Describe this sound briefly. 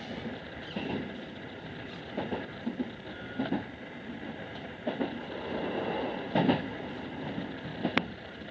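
JR West 221 series electric train running along the line, heard from inside the car.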